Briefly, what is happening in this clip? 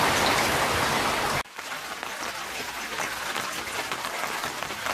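Steady rain falling on the roofs and wet street of an old wooden post town.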